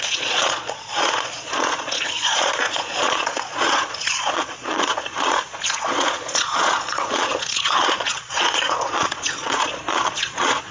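Crunching and chewing of ice coated in matcha tea powder, a rapid, unbroken run of sharp crunches.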